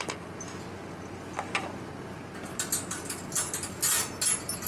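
Wire cat-cage door and the short metal chain hanging from it clinking and rattling as the door is handled: a couple of sharp clicks, then a run of quick metallic jingles over the last couple of seconds.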